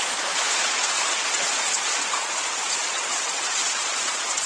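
Steady rush of shallow flowing water running across a flooded trail crossing.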